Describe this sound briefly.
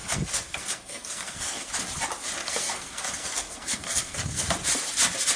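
A horse eating loose grain from a feed pan: its lips work over the pan picking up the kernels, with frequent small crisp clicks and crunching as it chews.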